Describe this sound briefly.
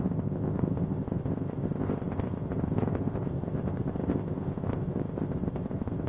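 Wind buffeting the microphone as a vehicle moves along a road, a loud steady rush with road and motor noise mixed underneath.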